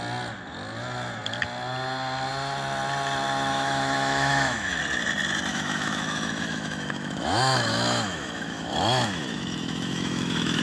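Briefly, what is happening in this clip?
Small two-stroke petrol engine of a 1/5-scale VRX DVS gas RC buggy running while the car is driven. The revs rise and fall again and again.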